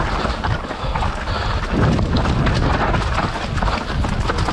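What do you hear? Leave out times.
Mountain bike riding fast down a dirt forest trail: tyres rolling over packed earth and dry leaves, with many quick rattles and knocks over the bumps and a heavy low rumble of wind on the microphone.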